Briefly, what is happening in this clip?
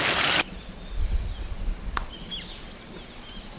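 Hot oil sizzling as flour-coated chicken pieces deep-fry in a large wok: a dense, steady hiss that changes abruptly at several cuts.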